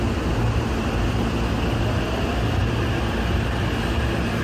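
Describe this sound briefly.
Hankyu electric train running on the rails: a steady rumble with a faint high whine that slowly rises in pitch.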